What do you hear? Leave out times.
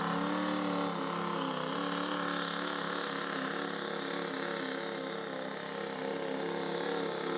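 Turbocharged diesel pulling truck's engine at full throttle pulling the sled.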